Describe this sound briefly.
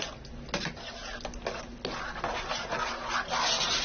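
A spoon stirring thick meat sauce in a stainless steel 5-quart Dutch oven. The sauce makes wet scraping and squelching noises, and the spoon clinks against the pot's side several times.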